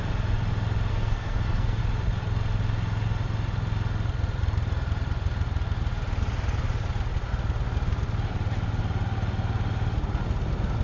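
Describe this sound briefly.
Steady running noise of a moving road vehicle.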